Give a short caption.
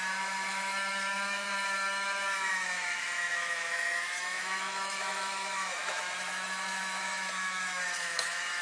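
RC model excavator's motor and gearing whining as the upper body spins round.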